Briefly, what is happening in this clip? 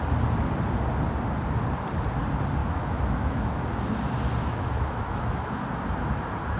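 Steady rushing noise of a bicycle ride, wind on the microphone and tyres on brick paving, with a faint high insect trill that comes and goes.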